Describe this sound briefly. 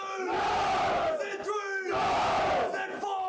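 A group of men chanting and singing together in unison, loud and continuous.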